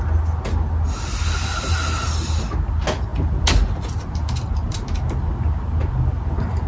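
A hard breath of air blown through a drinking straw, one hiss lasting about a second and a half, then a few sharp clicks and lighter taps as the straw and a small ink jar are handled.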